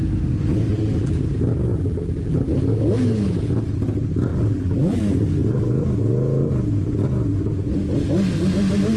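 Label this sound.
car engine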